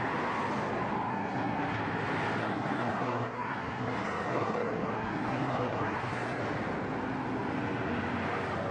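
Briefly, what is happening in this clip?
Road traffic: cars driving past on a multi-lane road, a steady mix of engine and tyre noise.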